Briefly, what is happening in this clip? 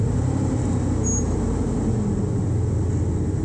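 Stretched 1977 Jeep CJ7's all-aluminum 5.3 LS V8 running steadily at low revs, with small rises and falls in pitch as the throttle shifts.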